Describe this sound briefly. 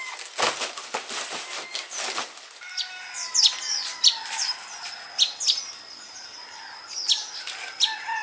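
Birds chirping.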